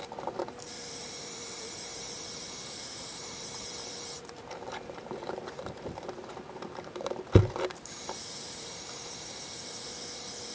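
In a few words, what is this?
heat gun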